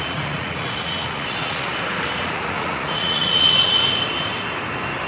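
Steady rumble and hiss of passing road traffic, with a faint high whine over it that is strongest about two and a half to three and a half seconds in.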